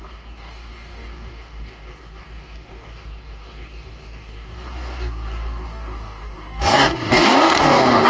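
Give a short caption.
BMW M5 F10's twin-turbo V8 idling.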